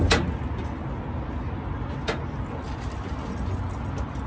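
Sharp knocks on a pontoon boat's deck, a loud one about a quarter second in and a lighter one about two seconds in, over a steady low rumble.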